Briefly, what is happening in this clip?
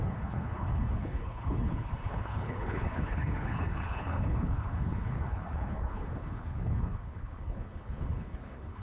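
Wind rumbling on the microphone of a camera moving along a street.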